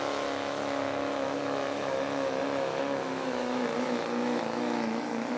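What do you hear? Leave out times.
Chevrolet Duramax V8 turbo-diesel pickup under full load, dragging a pulling sled.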